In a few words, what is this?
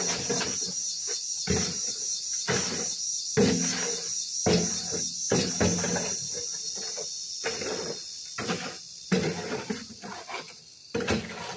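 hand tool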